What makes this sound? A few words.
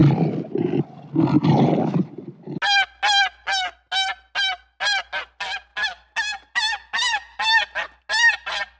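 lion, swan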